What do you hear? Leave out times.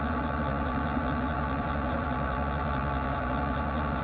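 CNC machining centre making a long-reach cut in cast iron with a vibration-dampened boring bar, the spindle turning at 616 rpm.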